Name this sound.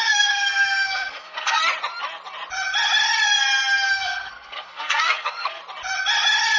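rooster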